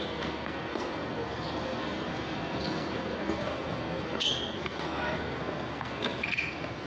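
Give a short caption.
Tennis rally on an outdoor hard court: tennis balls struck by rackets and bouncing on the court, heard as sharp pops at irregular intervals over a steady background noise.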